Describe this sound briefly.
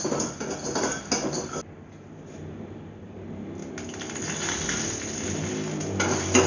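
A steel ladle clinking and scraping against a steel kadai while badi (sun-dried lentil dumplings) are stir-fried.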